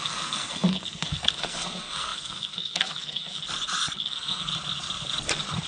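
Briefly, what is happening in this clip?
Fishing gear being handled aboard a plastic kayak.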